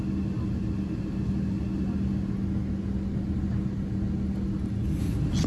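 Steady drone of a Boeing 777 airliner cabin on descent, engine and airflow noise with a constant low hum. A short knock sounds near the end.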